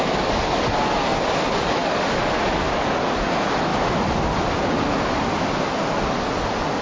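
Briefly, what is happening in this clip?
Sea surf washing onto the beach in a continuous rush.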